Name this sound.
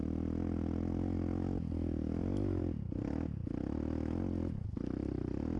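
dirt bike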